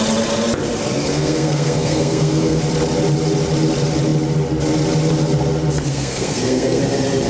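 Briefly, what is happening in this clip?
LPG-fired pyrophone (flame organ) pipes sounding a series of long, held low notes with strong overtones over a rushing hiss of burning gas, each note bending in pitch as it starts and stops.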